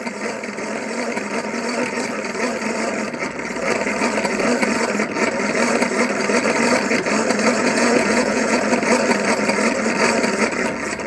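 Vintage hand-cranked permanent-magnet generator being cranked steadily by hand, its brass gear train running with a continuous mechanical whir. It gets a little louder about three and a half seconds in and stops just before the end.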